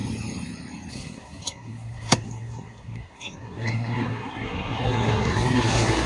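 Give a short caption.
Motor vehicle engines running close by, a steady low hum that swells and fades several times as traffic passes. A few sharp knocks, a cleaver striking a wooden chopping block, stand out now and then.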